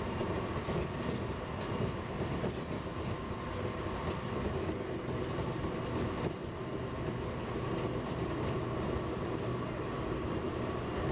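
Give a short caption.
Kintetsu electric train car running at speed, heard from inside: steady rumble of wheels on rail with a few held tones from the running gear over it.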